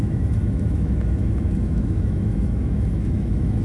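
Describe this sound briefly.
Boeing 737-800's CFM56-7B jet engines spooling up to takeoff thrust, heard from the cabin.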